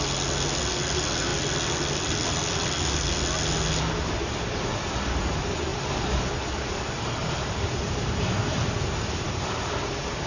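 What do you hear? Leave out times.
Indoor bike trainer droning steadily under hard pedalling at about 340 watts.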